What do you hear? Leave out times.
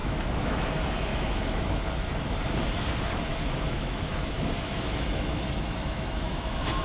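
Steady, loud rumble of engine and machinery noise on an airport apron, with a faint steady whine above it.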